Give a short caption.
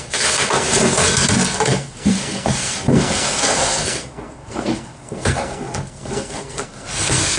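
Cardboard shipping box handled and opened by hand: irregular knocks, taps and scrapes of the flaps and sides.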